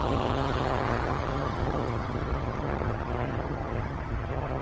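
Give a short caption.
A vehicle passing by.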